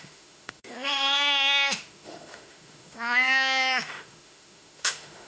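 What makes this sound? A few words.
cat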